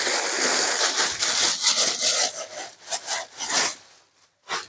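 Black crocodile-embossed leather tote bag rubbing and scraping as it is handled and opened close to the microphone. The rasping noise runs about four seconds, then two short rubs follow near the end.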